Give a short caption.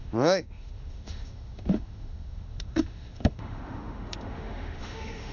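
Road traffic passing close by.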